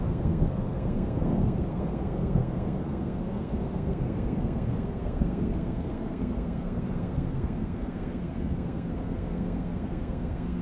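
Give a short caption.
Thunderstorm: a faint hiss.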